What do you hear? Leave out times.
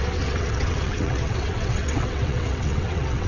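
Pre-mixed coolant, cutting oil diluted in water, pouring in a steady stream from a jug into a clear plastic canister, filling it. A steady low hum sits underneath.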